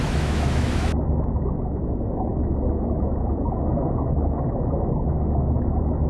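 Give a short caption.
Steady underwater ambience: a low rumble under a rushing hiss.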